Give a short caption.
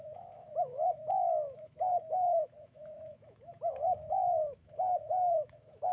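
Spotted doves cooing in quick repeated low phrases.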